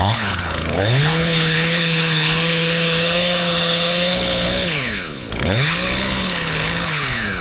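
Gas chainsaw's two-stroke engine revving up from idle and cutting at the base of a small tree, held at full throttle for about four seconds. It then drops back and is revved twice more in shorter bursts.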